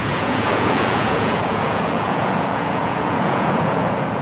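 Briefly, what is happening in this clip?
Jet noise from a low-flying Boeing B-52 Stratofortress's eight jet engines.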